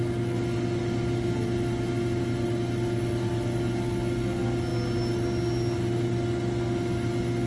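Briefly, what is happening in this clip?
Steady mechanical hum of commercial kitchen equipment: a constant low drone at a fixed pitch that does not change.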